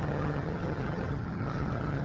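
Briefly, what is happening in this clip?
ATV engine running.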